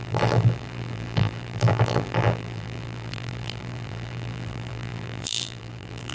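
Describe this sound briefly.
Hard plastic parts of a Playmobil figure being handled and pressed together.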